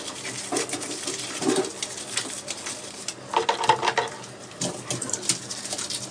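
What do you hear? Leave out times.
Hands rubbing and squeezing lather through a wet Westie's coat, a soft wet patter and squelch with scattered small knocks.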